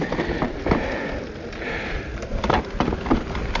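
Mountain bikes rolling over a loose dirt trail: a steady crunch of tyres on dirt and grit, with a few sharp clicks and knocks from the bikes.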